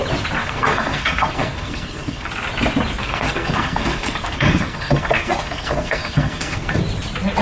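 An Etawa crossbreed goat kid's bleat ends just as the sound begins. Then come scattered knocks and scuffs from the kids moving about in a wooden slatted pen, with one sharp knock about four and a half seconds in and a few faint high chirps.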